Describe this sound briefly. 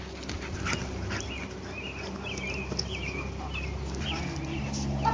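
Dogs playing.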